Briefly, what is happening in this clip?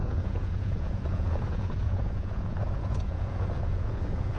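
Tyres of the Porsche Cayenne Turbo rolling over a dusty gravel track, picked up by a microphone mounted by the front wheel. Wind buffeting on that microphone gives a steady low rumble, and a few stones click against the car.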